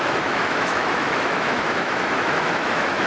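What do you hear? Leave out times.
Steady loud factory machinery noise.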